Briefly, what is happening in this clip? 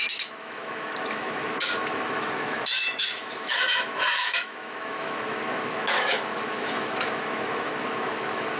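Clinks and knocks of a stainless pot and cone strainer being handled.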